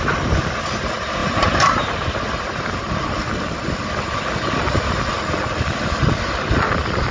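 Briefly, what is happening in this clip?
Diesel engine of a Caterpillar tracked hydraulic excavator running steadily as it digs and loads earth.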